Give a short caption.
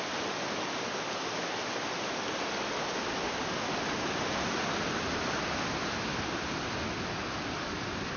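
Steady rushing of a mountain river's whitewater rapids, an even, unbroken roar of water.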